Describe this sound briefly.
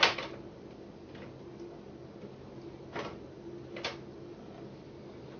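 Short plastic clicks and taps as blue hose clips and tubing are worked off the plastic fittings of a reverse osmosis filter cartridge, about six in all.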